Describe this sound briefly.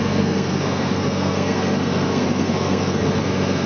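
Single-engine propeller light aircraft's piston engine running steadily, heard from inside the cabin on final approach.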